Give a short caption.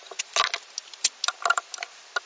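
One hammer blow on a steel plate clamped in a vise.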